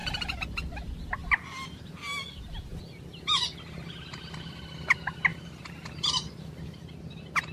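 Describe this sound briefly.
Common moorhen calling: a string of short, sharp calls at irregular intervals.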